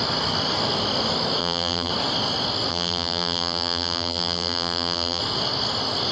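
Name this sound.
cricket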